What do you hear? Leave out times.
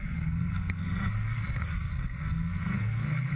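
Mitsubishi Lancer Ralliart's four-cylinder engine under way at speed, heard from a camera mounted outside the car.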